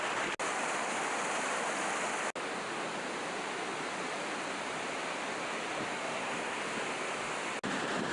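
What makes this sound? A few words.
waterfall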